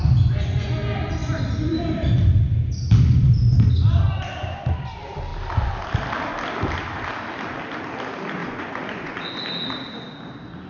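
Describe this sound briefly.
Volleyball game sounds in a reverberant gym: players and spectators shouting through the rally.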